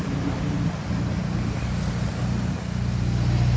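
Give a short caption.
Car engines in street traffic.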